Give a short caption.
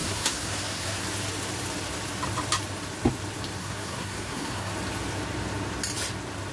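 Pork strips, bell pepper and onion sizzling in a hot wok while a metal ladle stirs and scrapes them, with scattered clinks of metal on the wok.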